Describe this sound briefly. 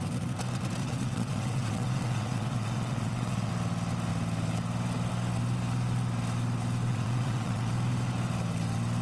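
Rolls-Royce Meteor 27-litre V12 tank engine running loud and steady.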